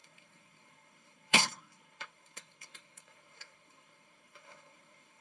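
Hand tools and wires being handled at a metal electrical box. A sharp metallic click comes about one and a half seconds in, followed by a scatter of lighter clicks and taps, some with a faint ring.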